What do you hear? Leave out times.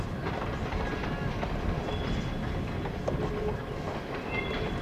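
A 381-series electric express train running along the line at a distance: a steady low rumble with faint clicks, with a few short bird chirps over it.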